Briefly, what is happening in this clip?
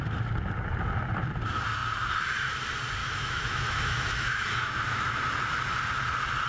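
Freefall wind rushing past a skydiver's camera: loud, steady air noise buffeting the microphone.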